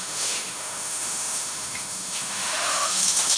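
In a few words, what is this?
shower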